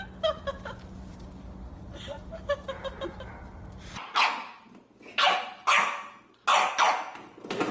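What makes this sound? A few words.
dog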